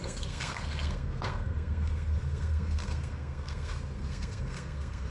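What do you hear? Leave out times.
Handling noise from unpacking a lavalier microphone: a small cardboard box is opened and a soft carrying pouch pulled out and opened, giving scattered rustles and clicks. A steady low hum runs underneath.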